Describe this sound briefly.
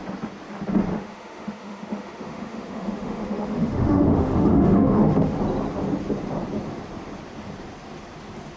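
Thunder over steady rain.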